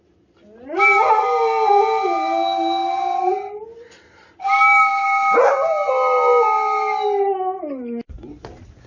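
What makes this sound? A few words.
whistle and dog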